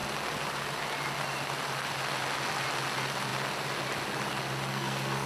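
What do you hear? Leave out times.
Steady rain falling.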